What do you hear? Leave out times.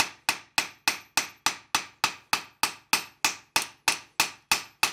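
Blacksmith's hammer striking a hot iron ladle disc on an anvil, smoothing and thinning it.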